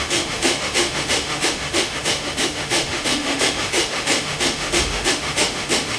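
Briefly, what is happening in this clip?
Breath of fire (kapalabhati).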